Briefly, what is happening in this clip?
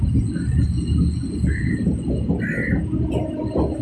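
Electric local train running along the track: a steady low rumble of wheels and carriage with constant irregular rattling and clatter.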